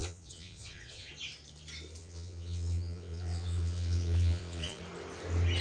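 Birds chirping on and off, louder near the end, over a steady low hum.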